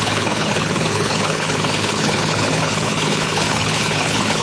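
Helicopter running on the ground, its engine and rotor making a loud, steady noise that does not change.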